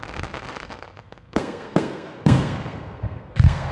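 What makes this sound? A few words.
fireworks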